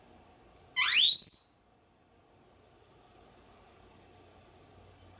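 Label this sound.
parrot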